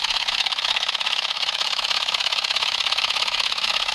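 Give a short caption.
Miniature single-cylinder vertical solenoid engine in brass: a click.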